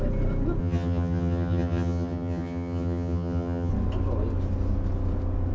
the tram was an rather old, small car. operated manually with a lever, rolling noisily across the city. conversations of passengers, announcements from the speakers (on all public transport in Japan announcements are made by the driver with a headset, along with the prerecorded massages), creaking and swishes of the car, street noise.
北足立郡, 日本, 28 March 2013